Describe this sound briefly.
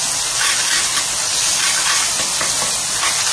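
Zucchini frying in a pan with a steady sizzle, and scattered clicks and scrapes of a utensil stirring them in the pan.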